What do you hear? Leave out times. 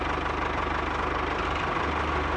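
A motor running steadily for two long stretches.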